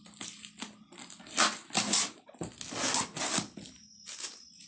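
Packing tape being ripped off a cardboard parcel box: a few loud tearing rips around one and a half and two and a half seconds in, with lighter rustling and scraping of the box between.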